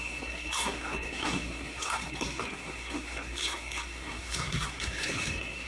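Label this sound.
chewing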